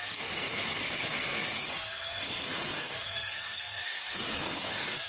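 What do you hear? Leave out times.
Handheld angle grinder with a cutting disc running at a high steady whine and cutting into a ceramic staircase tile in repeated passes, the gritty grinding noise coming and going as the disc is pressed into the tile and lifted out, cutting an opening for an electrical outlet.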